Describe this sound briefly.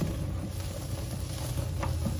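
Ribeye steaks sizzling as they sear on the grate of a very hot charcoal grill.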